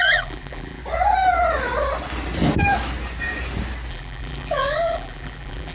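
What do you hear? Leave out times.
Young kittens mewing.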